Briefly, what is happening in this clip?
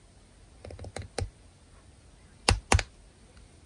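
Small hard clicks and taps of a vintage fountain pen's parts being handled as the nib section is fitted into the barrel.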